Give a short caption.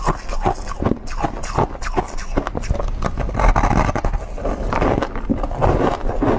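Refrozen shaved ice being bitten and chewed close to a clip-on microphone: a fast, continuous run of crisp crunches.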